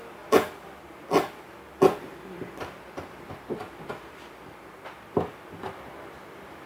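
Kitchen knife mincing green herbs on a plastic cutting board: a few sharp knocks about two-thirds of a second apart, then lighter taps, and one more knock about five seconds in.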